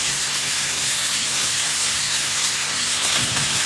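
Waterfall pouring into a rock pool: a steady, even rush of falling water.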